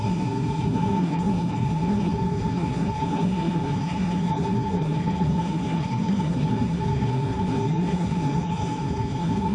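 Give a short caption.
Steady jet airliner cabin noise heard from a window seat over the wing, a deep rushing hum with a constant high whine.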